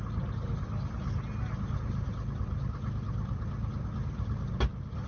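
Steady low rumble, with one sharp bang near the end.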